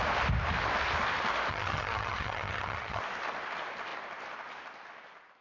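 Audience applauding, loudest at first and slowly dying away, then cut off suddenly about five and a half seconds in.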